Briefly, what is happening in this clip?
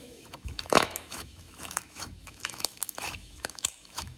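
Clear slime being squished and poked by hand, making many quick wet clicks and pops.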